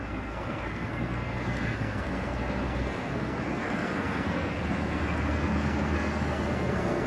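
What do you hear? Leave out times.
Young cat eating chunks of wet cat food from a metal plate.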